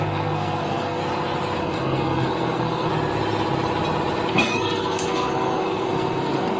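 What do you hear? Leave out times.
Sharp metal taps on a motorcycle engine's crankcase.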